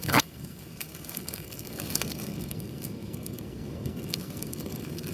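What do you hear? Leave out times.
Outdoor rumble on a phone microphone.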